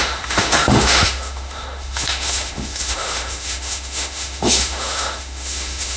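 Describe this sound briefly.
Tire plug kit's reamer tool being pushed and worked into a puncture in a flat rubber tire's tread.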